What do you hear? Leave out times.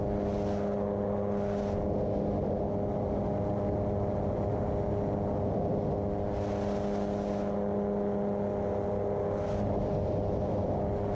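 Paramotor engine and propeller running at a steady throttle, a loud constant drone, with rushing wind noise that swells several times.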